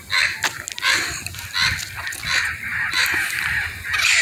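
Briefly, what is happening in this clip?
Green parrots squawking from the treetops.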